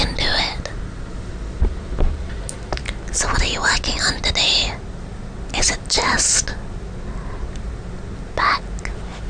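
A woman whispering in short phrases with pauses between them.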